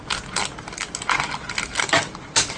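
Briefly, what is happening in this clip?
Plastic snack wrapper being handled and unwrapped: irregular crinkles, crackles and small clicks.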